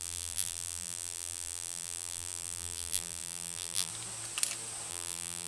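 A few faint, sharp little clicks spaced a second or so apart as the Henry lever-action .22's tube magazine is loaded at the muzzle end, over a faint steady hum.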